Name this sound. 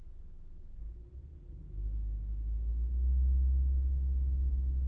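car interior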